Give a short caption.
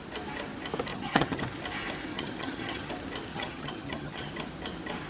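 A 1977 Bayard Mickey Mouse alarm clock's clockwork movement ticking: rapid, even ticks.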